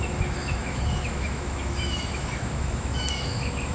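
Outdoor ambience: a low, uneven wind rumble on the microphone, with scattered faint short bird chirps and a thin steady high tone.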